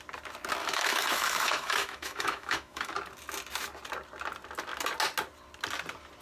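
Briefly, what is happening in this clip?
Clear plastic packaging crinkling and rustling in bursts while being handled and worked open, with scattered small clicks and taps of plastic parts and a tool on a wooden table.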